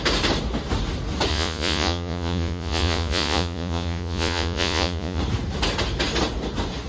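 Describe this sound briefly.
R211 New York City subway train moving through an elevated station, a heavy rumble with a dense run of wheel clacks over rail joints.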